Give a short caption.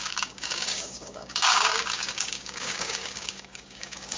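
White chocolate chips scooped from a plastic bag with a plastic measuring cup and poured into a glass bowl, clattering into it in several pours, with the bag crinkling. A faint steady hum runs underneath.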